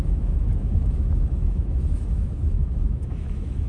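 Road noise inside a moving car's cabin on wet pavement: a steady low rumble from the tyres and drivetrain.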